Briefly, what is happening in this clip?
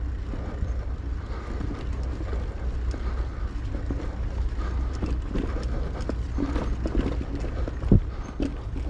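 Bicycle being ridden along a park path: a steady low rumble from the moving bike.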